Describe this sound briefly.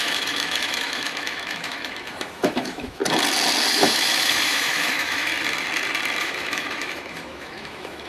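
Plastic mechanism of a Bright Starts Around We Go activity station whirring and rattling in two long runs, each slowly fading.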